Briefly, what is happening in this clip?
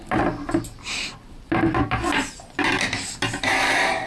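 Meccano Junior plastic parts being handled and screwed together on a wooden tabletop: small clicks, knocks and rubbing of plastic nuts, bolts and strips.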